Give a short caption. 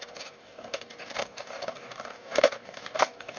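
Unboxing noises from a printer's packaging: tape on the cardboard box being cut, cardboard and packing material handled and plastic wrap taken off the printer, giving an irregular stream of crackles, rustles, taps and knocks. A faint steady hum runs underneath.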